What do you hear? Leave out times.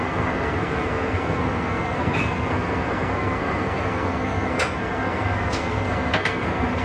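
Steady, loud machine hum and rumble with several fixed tones, the running equipment of a commercial kitchen.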